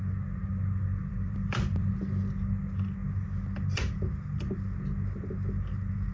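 Two sharp clicks about two seconds apart as discs are pressed onto the snap-in centre hubs of a steelbook's plastic disc trays, followed by a few faint handling ticks, over a steady low hum.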